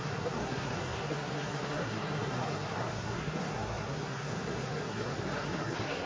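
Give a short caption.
Steady drone of RC model trucks running, over the murmur of a busy hall.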